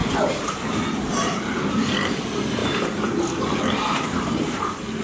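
A pen full of domestic pigs grunting and squealing at once, short calls overlapping in a steady din.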